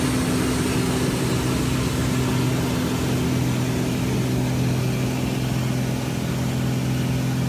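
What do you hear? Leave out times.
Pitts aerobatic biplane's engine and propeller running, heard from the open cockpit with wind rushing over the microphone.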